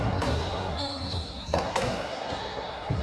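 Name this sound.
racketball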